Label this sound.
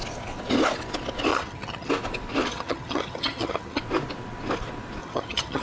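chewing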